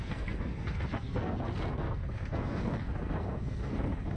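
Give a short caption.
Wind buffeting the microphone of a camera carried on a downhill mountain bike at speed, with frequent knocks and rattles from the bike over rough ground.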